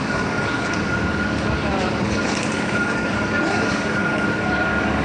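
A steady mechanical hum with a thin, high, constant tone above it, and faint voices in the background.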